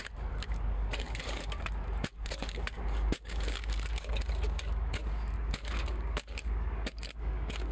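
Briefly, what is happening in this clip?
Plastic casing and internal parts of a fax machine cracking, snapping and crunching under repeated boot stomps, in a dense stream of sharp breaks.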